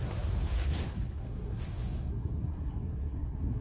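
Low, steady rumble of a car's running engine heard from inside the cabin, with a brief rustle in the first second.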